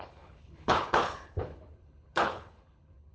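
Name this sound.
gunshot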